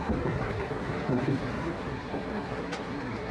Early morning recording from a boat at the bay - rooster, waves splashes, some jumps, and swims...
AB stereo recording (17cm) made with Sennheiser MKH 8020 on Sound Devices MixPre-6 II.
Ege Bölgesi, Türkiye, 19 September 2022